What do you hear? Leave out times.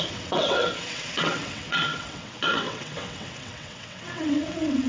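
Metal spatula scraping and knocking against a wok as quail eggs, chillies and shallots are stir-fried, with a light sizzle of the food in the oil.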